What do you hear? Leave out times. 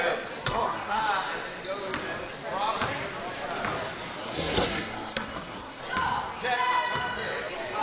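A basketball being dribbled and bouncing on a hardwood gym floor, with players' and spectators' voices echoing in the large gym.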